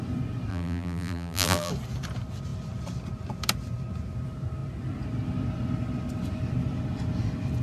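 Steady low background rumble with a faint steady hum, broken by a few light clicks, the clearest about one and a half seconds in and another about three and a half seconds in.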